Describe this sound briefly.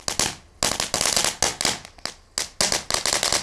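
Crackling Thumbs of Fury ground firework burning and crackling: rapid sharp cracks come in dense clusters separated by short lulls.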